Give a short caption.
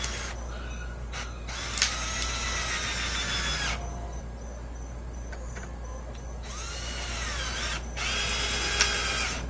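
Hand-held power drill running in bursts on the wooden boards.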